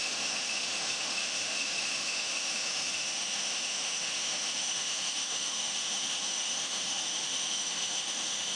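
Small electric food processor running continuously at an even speed, a steady high whine over a whir, as its S-blade purees chopped bell peppers, onion, garlic and parsley with lime juice.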